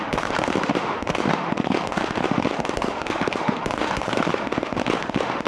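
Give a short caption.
Many pistols firing at once along a firing line.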